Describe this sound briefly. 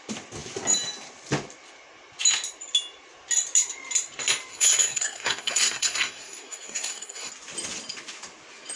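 Irregular knocks, clicks and light metallic clatter of industrial sewing machine parts and fittings being handled and set in place.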